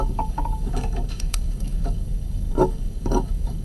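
Scattered light clicks and taps of a pen being handled on paper and desk as the writer switches pens, over a steady low hum.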